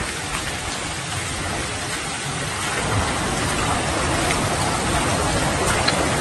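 Steady hiss of running water from a nearby stream, growing a little louder about two and a half seconds in.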